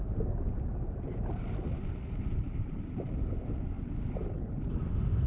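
Wind buffeting a handheld camera's microphone in paragliding flight: a loud, steady low rumble.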